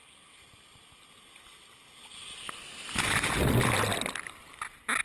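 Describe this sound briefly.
Ocean surf breaking over and around a waterproof action camera at water level.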